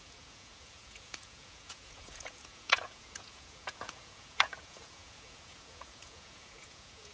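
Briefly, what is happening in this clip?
Gloved hands squeezing lemon over raw meat and handling it on a flat board: scattered light clicks and taps.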